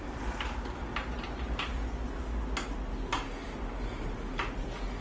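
About half a dozen light, separate clicks and taps from hands working on car-seat parts, over a steady low hum.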